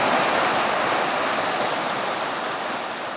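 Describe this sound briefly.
River water rushing over rapids.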